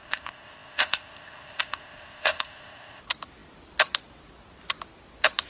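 Rossi Tuffy single-shot .410 shotgun's trigger and action clicking again and again with the safety on, in sharp clicks, often two close together, about once a second; the gun does not fire, showing the safety holding.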